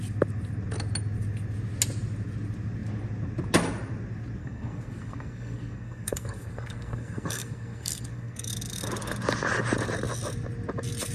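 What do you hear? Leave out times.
Scattered metal clinks and scrapes of tools and a cast iron exhaust manifold being handled.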